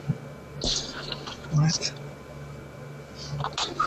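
A few faint, sharp clicks from a computer being worked by hand, scattered over near silence: one about a second in, a small cluster around two seconds, and two close together near the end.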